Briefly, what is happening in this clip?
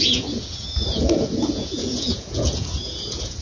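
Domestic pigeon cock cooing softly, a few low repeated coos; the singing marks the bird as a male.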